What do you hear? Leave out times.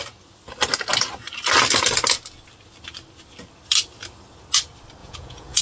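Clicks, snips and clatter of hard plastic plug and socket parts and hand tools on a workbench as mains plugs are taken apart for their brass and copper.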